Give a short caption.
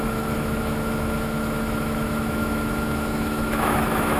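Automatic car wash heard from inside the car's cabin.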